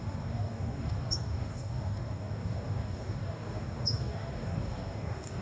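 Steady low outdoor rumble of the kind distant traffic makes, with a few short, high bird chirps: the clearest about one and a half seconds in and again about four seconds in.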